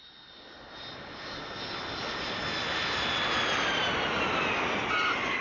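Jet aircraft passing: engine noise swells over about four seconds while a high whine slides steadily down in pitch, then begins to fade near the end.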